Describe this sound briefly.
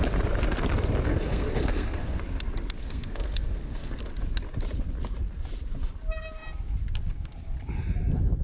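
Wind buffeting the microphone while an electric mountain bike, its motor switched off, rolls over a rough stony track, the tyres crunching.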